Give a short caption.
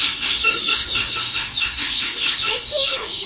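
A brooder full of baby chicks peeping all at once: hundreds of high, quick cheeps overlapping into one continuous chorus.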